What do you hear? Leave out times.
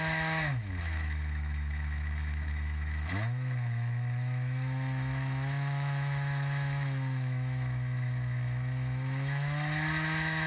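Onboard sound of an RC model plane's O.S. 55 AX two-stroke glow engine, with a buzz that holds steady at high throttle.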